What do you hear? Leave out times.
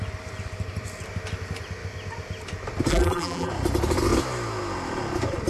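Trail motorcycle engine running.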